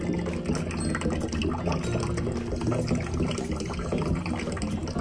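Water pouring into a stainless steel pot and splashing as the pot fills.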